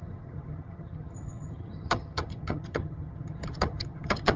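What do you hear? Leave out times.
Hooded crow's claws clicking on a sheet-metal parapet cap as it walks.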